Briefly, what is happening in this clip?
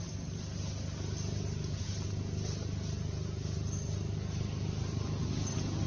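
Steady low engine hum, like a motor running at idle, with faint short high chirps over it.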